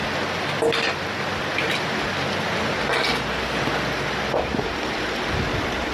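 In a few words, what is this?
object handling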